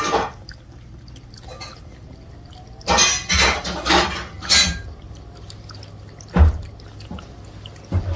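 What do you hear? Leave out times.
A Pomeranian mother licking her newborn puppies: short, irregular bursts of wet licking and slurping.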